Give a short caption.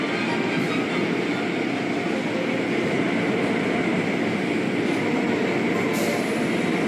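Automatic car wash running over the car, heard from inside the cabin: water spray and cloth brushes make a steady rushing noise.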